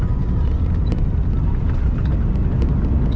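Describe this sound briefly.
Cabin sound of an Airbus A350-900 rolling out after landing on a soaked runway: a loud, steady low rumble of the tyres and the Rolls-Royce Trent XWB engines, with the engines in reverse thrust throwing up spray.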